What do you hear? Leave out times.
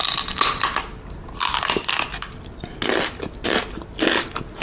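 A string of short, wet smacking kisses.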